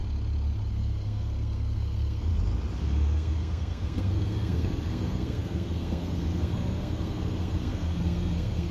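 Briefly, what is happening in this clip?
Straight-piped International DT466E inline-six turbo diesel of an IC FE bus running under way, heard from the driver's seat, a loud, steady deep exhaust note whose pitch rises and falls several times as the bus drives.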